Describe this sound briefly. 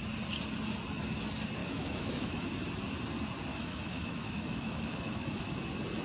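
Steady outdoor background noise, a low rumbling hiss.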